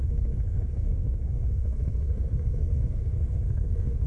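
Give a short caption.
Loud, steady low rumble of wind buffeting the microphone, with a few faint brief ticks.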